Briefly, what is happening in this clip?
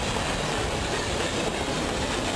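Freight train of covered hopper cars rolling past, steel wheels running on the rails with a steady, even noise.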